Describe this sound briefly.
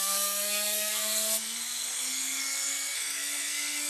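A jig-mounted rotary tool whines steadily while its sanding drum grinds a flat onto a thin wooden dowel being drawn through it, with a harsh sanding hiss over the motor.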